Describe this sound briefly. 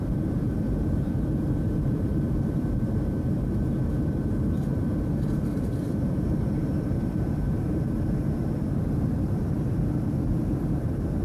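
Steady cabin noise inside a Southwest Airlines Boeing 737 climbing out after takeoff: a dense, even low rumble of the CFM56 turbofans and airflow, with a faint high whine above it.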